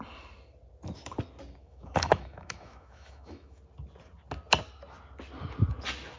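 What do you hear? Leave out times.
A few faint, scattered clicks and knocks, as of small objects being handled and set down.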